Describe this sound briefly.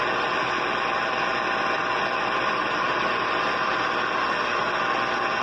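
Steady shortwave static and hiss from a Hallicrafters receiver's speaker as its tuning knob is turned across the amateur bands.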